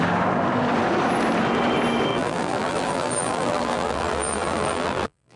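A car running: a steady rushing rumble that cuts off abruptly about five seconds in.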